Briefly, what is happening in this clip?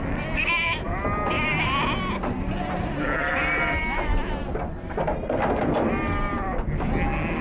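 A flock of sheep and lambs bleating, many overlapping calls that rise and fall in pitch, as they are unloaded from a livestock trailer.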